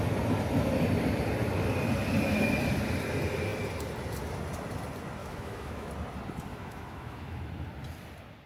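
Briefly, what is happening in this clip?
Stadler FLIRT (PKP Intercity ED160) electric multiple unit moving past along the platform.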